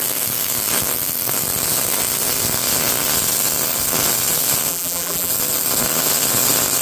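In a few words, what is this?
MIG welder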